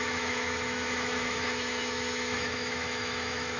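APR AP73 electric pressure washer running steadily, its motor humming under the hiss of the water jet as it blasts moss off a surface.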